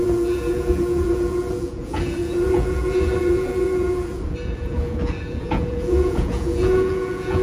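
Steam whistle of the 1873 Torch Lake steam locomotive blowing in long blasts with brief breaks. Under it is the clicking of the coach's wheels over the rail joints.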